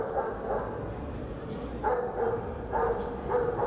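A dog barking repeatedly in short runs of two or three barks.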